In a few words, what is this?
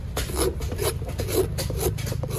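knife scraping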